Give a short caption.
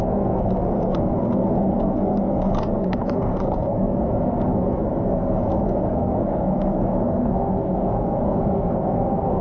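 Steady wind rush on the microphone of a camera carried on a moving bicycle, with the bike's rolling noise underneath.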